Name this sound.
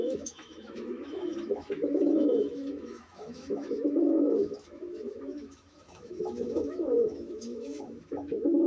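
pigeon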